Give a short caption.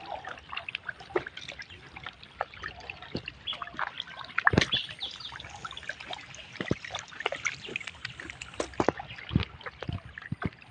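Squelching and splashing of hands and bare feet working through wet pond mud and shallow water, with many small slaps and clicks.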